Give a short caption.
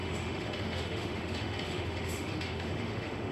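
Steady background hum and hiss.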